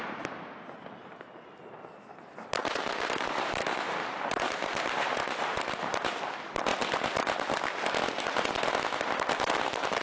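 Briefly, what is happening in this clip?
A 10,000-cracker firecracker garland (ladi) going off.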